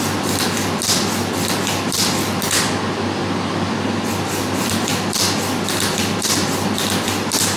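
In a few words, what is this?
robot servos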